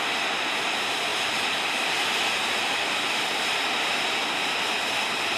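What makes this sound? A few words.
jet engine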